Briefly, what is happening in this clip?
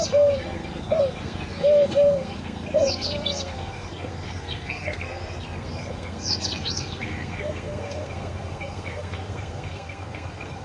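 Wild birds calling.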